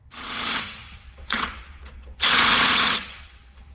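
Cordless impact wrench run in short bursts, tightening nuts on an ATV's rear wheel: a half-second burst, a brief blip, then a longer, louder burst of hammering.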